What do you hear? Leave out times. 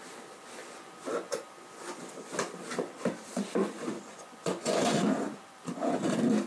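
Cardboard shipping box being opened by hand.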